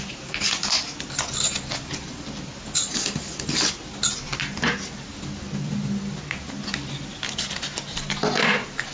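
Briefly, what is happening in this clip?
Plastic shampoo sachets crinkling and tearing as they are handled, torn open and squeezed by hand: scattered sharp crackles and ticks.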